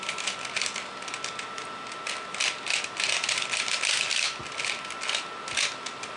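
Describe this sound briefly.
Plastic 3x3 Rubik's cube layers being turned quickly by hand.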